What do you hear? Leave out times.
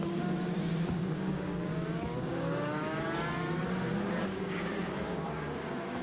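Several superbike racing motorcycles passing close together, their engines revving hard, the overlapping engine notes rising in pitch as they accelerate and dropping as they shift and brake.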